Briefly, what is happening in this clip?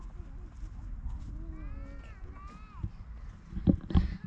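Young children's voices at play.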